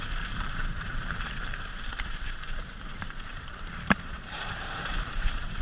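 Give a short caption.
Mountain bike rolling downhill over a loose, leaf-covered dirt and gravel trail.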